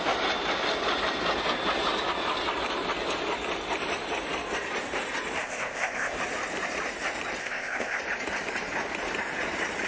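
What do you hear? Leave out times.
Durango & Silverton narrow-gauge steam train's coaches rolling past, wheels clacking over the rail joints.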